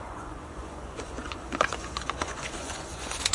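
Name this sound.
hand handling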